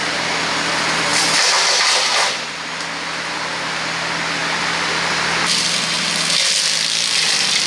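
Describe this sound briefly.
Compact tractor's diesel engine running steadily under load while the front-mounted Hardee Brush Tiger hydraulic rotary cutter spins and chops through brush.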